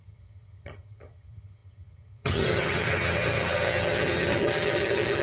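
A pressure washer starts abruptly just under two and a half seconds in and runs steadily, a loud buzzing motor with a hiss over it. Before it starts there are only a couple of faint knocks.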